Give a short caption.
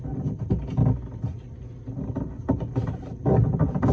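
Sheet of origami paper being folded and creased by hand: irregular crinkling and rustling with short clicks as the fold is pressed flat.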